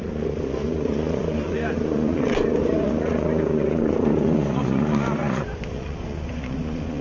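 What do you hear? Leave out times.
An engine running steadily with a low hum, with faint voices in the background.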